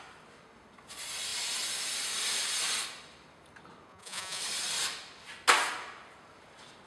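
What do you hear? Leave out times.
A 200 mm steel drywall blade is scraped along a flat joint, spreading and feathering joint compound by hand.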